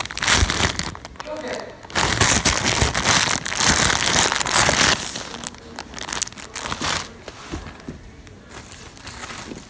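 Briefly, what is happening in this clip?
Clear plastic bag around a squishy toy crinkling in irregular bursts as hands grip and squeeze it through the wrapper.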